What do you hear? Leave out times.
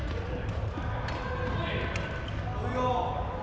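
Badminton play in a sports hall: several sharp hits of racket on shuttlecock and footfalls on the wooden court floor, over a steady background of players' voices.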